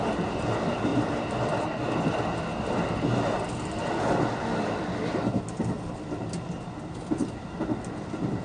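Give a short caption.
Electric commuter train running on the line, heard from inside the leading car.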